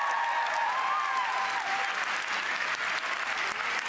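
Arena audience applauding steadily, many hands clapping at once, with a few voices calling out over it in the first couple of seconds.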